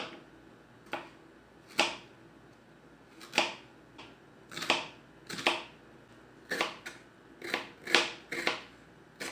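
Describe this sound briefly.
Kitchen knife chopping raw plantain peel into thin strips on a cutting board.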